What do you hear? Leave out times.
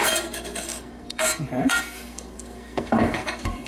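A kitchen knife scraping diced tomatoes off a cutting board into a mixing bowl.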